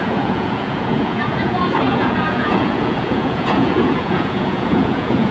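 A train headed by a WAP-7 electric locomotive rolls slowly into the station with a steady rumble. There are a couple of short clanks, about one and a half and three and a half seconds in.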